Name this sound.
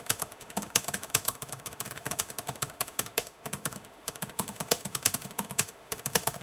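typewriter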